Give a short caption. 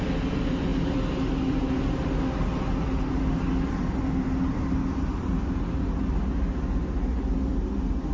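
Steady drone of a sightseeing ship's engines and machinery heard from the open deck: an even low hum with a steady tone in it, over a low rumble of wind on the microphone.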